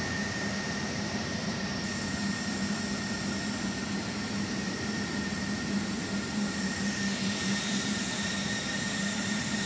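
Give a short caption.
Steady whir of server-room cooling fans and air conditioning, with a low hum and a high whine held throughout.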